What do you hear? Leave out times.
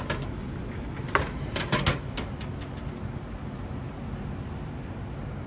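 Street traffic noise.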